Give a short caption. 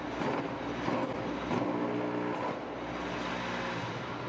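QTF4-25 hydraulic concrete block making machine running in production, a loud steady mechanical din with scattered knocks.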